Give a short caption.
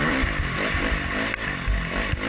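Off-road motorcycle engine revving up and down as the rider works the throttle along a sandy trail, with wind buffeting the camera microphone and occasional knocks from bumps.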